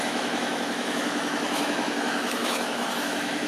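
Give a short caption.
Steady engine hum, like a motor idling.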